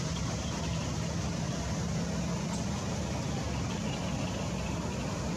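Steady low engine rumble, like a vehicle idling, with an even hiss above it.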